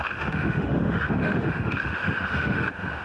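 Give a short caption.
Wind buffeting the microphone and water sloshing and splashing at the side of a boat.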